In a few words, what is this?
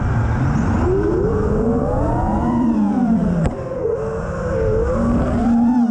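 FPV drone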